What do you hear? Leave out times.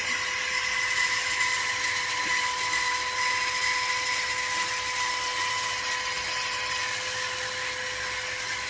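LitterMaid self-cleaning litter box's electric rake motor running, a steady whine at one even pitch as the rake travels along the litter tray.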